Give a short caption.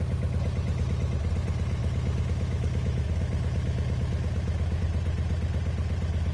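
Freshly rebuilt Kiev K750 side-valve flat-twin motorcycle engine running on a test stand.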